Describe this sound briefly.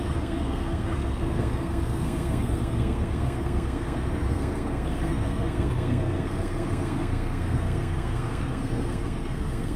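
Steady low rumble of idling heavy diesel trucks.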